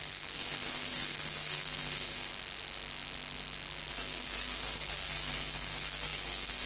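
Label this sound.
electrical hum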